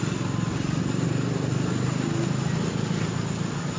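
A steady low engine hum that runs evenly, with a thin steady high-pitched tone above it.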